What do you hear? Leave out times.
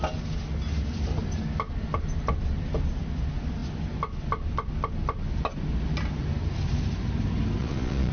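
A steel cleaver chopping roast duck and cucumber on a thick wooden chopping block, in quick runs of sharp knocks with pauses between, over a steady low rumble of street traffic.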